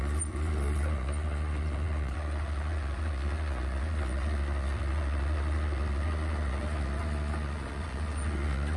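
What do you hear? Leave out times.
Komatsu D31A bulldozer's diesel engine running steadily with a deep hum.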